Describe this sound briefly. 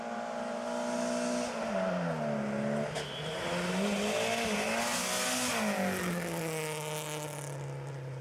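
Volvo 240 rally car engine at full throttle, revving up and dropping back at each gear change as it accelerates hard on gravel. The pattern repeats over several runs.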